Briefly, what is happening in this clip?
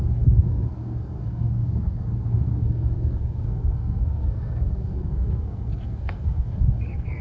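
Wind buffeting the microphone.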